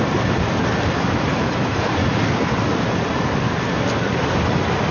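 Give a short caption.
Powerboats running at speed through the waves, their engines droning over the steady rush of wake, surf and wind.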